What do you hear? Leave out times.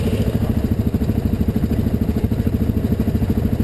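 Yamaha Grizzly ATV engine running under throttle while riding a rough trail.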